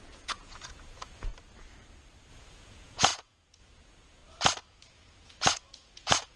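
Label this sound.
airsoft gun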